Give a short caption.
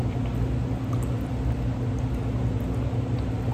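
Close-miked mouth sounds of someone chewing a mouthful of cheeseburger and grilled jalapeño, wet squishing with small clicks, over a steady low hum.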